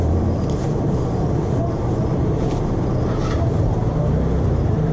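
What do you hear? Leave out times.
Steady low rumble of background noise at a market food stall.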